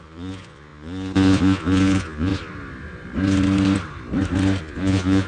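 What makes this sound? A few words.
brush cutter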